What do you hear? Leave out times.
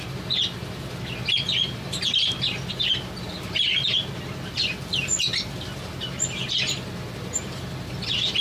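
A flock of budgerigars and other small aviary birds chirping and chattering in quick, overlapping calls, with only brief lulls, over a steady low hum.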